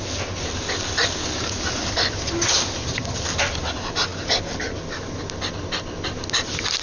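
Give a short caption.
Dog panting steadily, with frequent short rustles and scrapes as it roots through papers and bedding.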